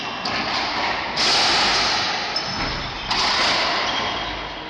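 Racquetball shots in an enclosed court: the ball is struck hard twice, about two seconds apart, each crack echoing around the walls and trailing off slowly, with a lighter knock just before.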